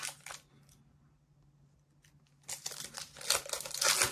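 Foil Pokémon booster-pack wrapper crinkling as it is handled and torn open. It stops about half a second in, then the crinkling starts again after about two seconds.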